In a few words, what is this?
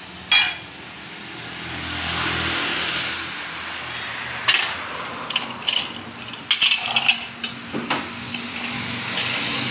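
metal tools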